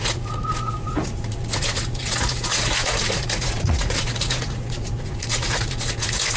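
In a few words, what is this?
foil wrapper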